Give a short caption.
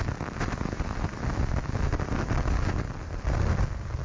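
Cessna 152 cabin noise: the engine and airflow make a loud, steady rush, broken by constant crackling and buffeting on the microphone.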